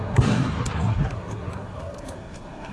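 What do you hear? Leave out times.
Black-powder gunfire.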